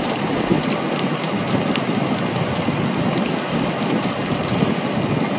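Steady hiss of rain and tyres on a wet road, heard from inside a moving car, with a few faint scattered ticks.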